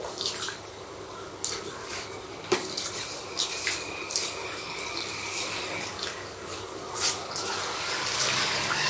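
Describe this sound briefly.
Two people eating rice and chicken curry by hand: faint wet chewing and lip-smacking with fingers squishing rice on plastic plates, a string of small scattered clicks and smacks over a faint steady hum.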